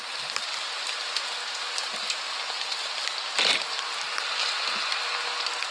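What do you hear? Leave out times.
Steady rain.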